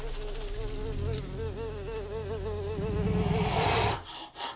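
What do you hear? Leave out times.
A fly buzzing with a wavering pitch over a low rumbling drone.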